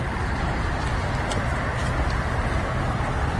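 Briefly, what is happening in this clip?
Steady vehicle road noise: a continuous low rumble with no breaks or distinct events.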